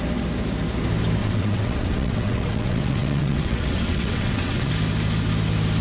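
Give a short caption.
1955 Ferguson TO35 tractor's four-cylinder engine running steadily while it drives a rear snowblower through wet snow.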